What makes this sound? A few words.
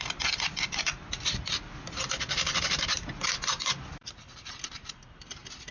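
hand tools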